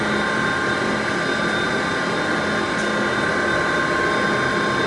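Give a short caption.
Steady drone of HDPE pipe-factory machinery.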